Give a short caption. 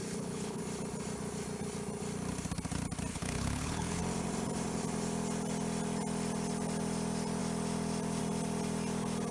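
Kohler engine driving a homemade bandsaw mill, running steadily while the blade saws through a log.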